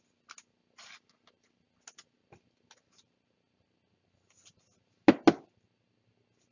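Light rustling and clicking of plastic card sleeves as a trading card is slipped into a penny sleeve and top loader, with two sharp knocks close together about five seconds in.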